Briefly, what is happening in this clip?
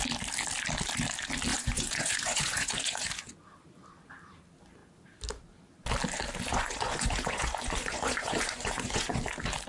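Silicone spatula stirring and scraping choux pastry dough in an enamel saucepan as beaten egg is worked in, making wet squelching and scraping.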